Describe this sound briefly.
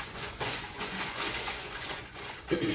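Clear plastic packaging bag crinkling and rustling as it is handled and pulled off a new vacuum's main body, in a quick run of crackles.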